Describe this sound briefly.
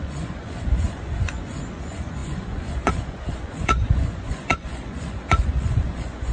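A hammer knocking short upright log pieces into the soil to edge a garden bed.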